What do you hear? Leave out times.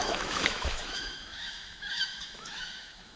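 Water sloshing and splashing as someone moves through flooded timber, with a few sharp knocks.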